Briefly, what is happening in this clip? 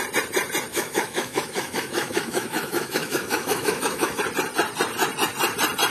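Old camel-driven chaff cutter running, its blade wheel and drive clacking in a fast, even rhythm as green fodder is chopped.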